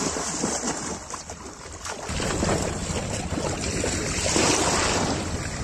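Hands splashing and thrashing in shallow water for the first two seconds, then a steady rush of wind and water at the shoreline.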